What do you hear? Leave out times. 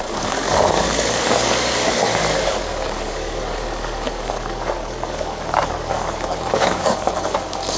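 SsangYong Rexton Sports Khan pickup's diesel engine running at low revs in four-wheel-drive high as it creeps up a rough stony track, with scattered knocks and clicks over the steady engine sound.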